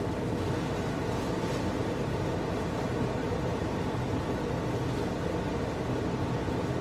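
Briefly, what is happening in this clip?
A fan running steadily: an even whoosh with a low hum.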